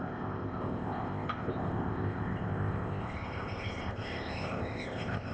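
Tezgam passenger train's coaches rolling slowly into the platform with a steady rumble. About halfway through, thin high-pitched wheel squeal creeps in and grows as the arriving train slows.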